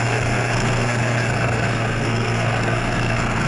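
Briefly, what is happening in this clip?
Scooter engine running steadily while riding, its low drone shifting slightly in pitch with speed, over constant wind and road noise.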